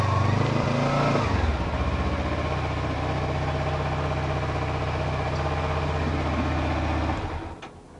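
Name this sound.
motorcycle engine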